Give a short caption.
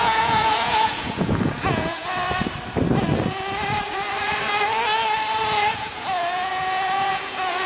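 Radio-controlled buggy's motor running at high revs with a high-pitched whine that wavers up and down with the throttle as it races on dirt.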